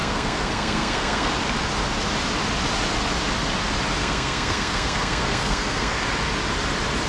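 Steady outdoor city noise: a continuous, even rush of road traffic with no distinct events standing out.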